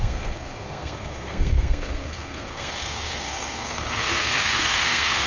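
Boiled macaroni and Maggi noodles tipped into a hot kadhai of frying masala: after a low handling bump, sizzling starts about halfway through and grows louder.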